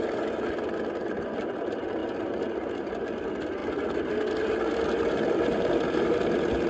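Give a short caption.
Ride-on scale Mack locomotive running along its track.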